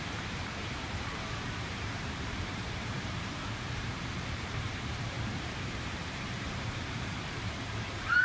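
Steady rush of running, splashing water. About eight seconds in, a loud, shrill, high-pitched cry cuts in and holds at one pitch for over a second.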